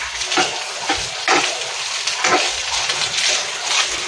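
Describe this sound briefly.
Fried rice sizzling steadily in a nonstick pan as it is stirred with a slotted spoon.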